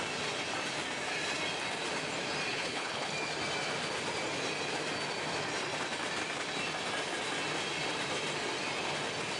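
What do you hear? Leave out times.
Empty coal hopper cars of a long freight train rolling past close by: a loud, steady noise of steel wheels running on the rails.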